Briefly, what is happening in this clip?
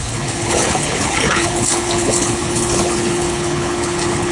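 Steady rush of rain and water around a small electric submersible pump set in a flooded stairwell drain.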